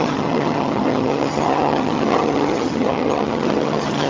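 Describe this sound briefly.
Double-stack container freight train's well cars rolling past close by: a steady, loud noise of steel wheels running on the rails, with light clicks now and then.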